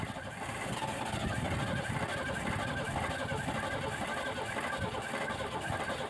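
Ford 232 V6 (3.8 L) being cranked over on the starter to get it going, as a hard start after a Motorcraft 2150 two-barrel carburetor rebuild. The engine sound starts abruptly, grows louder about half a second in and then stays steady.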